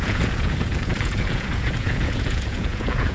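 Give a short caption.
Wind buffeting the microphone of a bike-mounted camera while a mountain bike rolls fast down a dirt singletrack, its tyres rumbling over the trail, with scattered clicks and knocks from the bike over bumps.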